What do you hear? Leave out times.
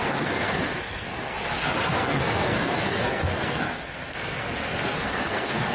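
Sea waves washing onto the shore.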